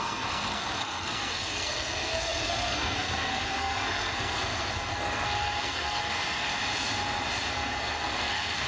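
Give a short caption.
Airliner engines running loud and continuous.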